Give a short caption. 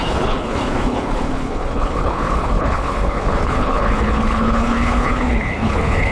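BMW G 310 GS's single-cylinder engine pulling hard under acceleration over heavy wind rush.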